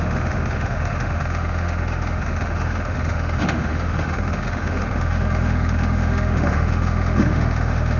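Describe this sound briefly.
Ford 555D loader backhoe's four-cylinder diesel engine running steadily as the machine is worked.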